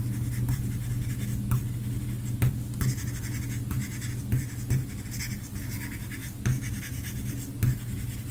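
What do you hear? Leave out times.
Soft 6B graphite pencil scratching faintly on paper in many quick, short strokes as fur is sketched, over a faint steady low hum.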